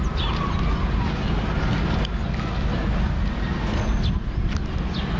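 Wind rumbling steadily on the camera's microphone outdoors, with a few faint high chirps.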